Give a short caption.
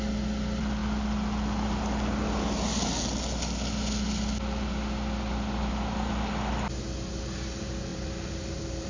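Road traffic with the diesel engine of a Hamm road roller running steadily.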